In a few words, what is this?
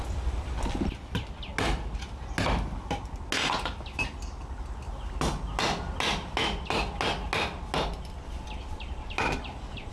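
knocking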